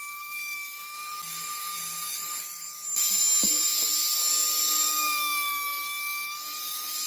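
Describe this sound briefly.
Compact trim router spinning up and running at a steady high-pitched whine as its bit cuts grooves into a pine board, with a few louder stretches as it bites into the wood.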